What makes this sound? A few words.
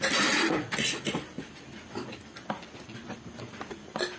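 cutlery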